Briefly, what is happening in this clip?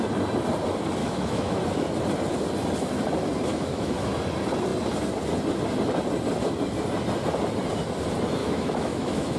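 A freight train's cars rolling past close by, a steady loud rumble with the clickety-clack of wheels running over the rails.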